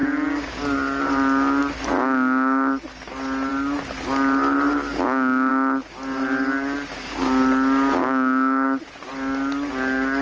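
A chorus of kintel frogs (Kaloula narrow-mouthed frogs) calling with inflated throats: loud, deep, bassy moaning calls, each about half a second to a second long, following one another almost without a break. Male frogs are competing to call loudest after rain.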